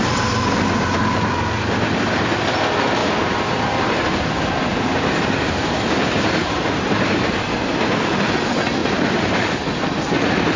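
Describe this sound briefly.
Union Pacific diesel locomotives rumble past close by. A long freight train of boxcars and covered hoppers follows, its wheels clicking steadily over the rail joints in a continuous clickety-clack.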